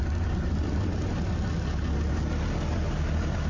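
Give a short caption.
Engine of a homemade river boat running steadily under way, a loud low drone that shifts slightly in pitch a few times.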